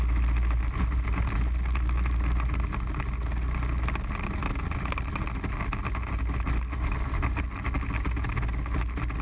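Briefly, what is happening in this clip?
Raket 120 two-stroke kart engine running on track, recorded onboard.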